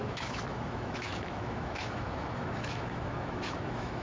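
Footsteps on a brick-paver patio at an even walking pace, about five short steps, over a steady background hiss.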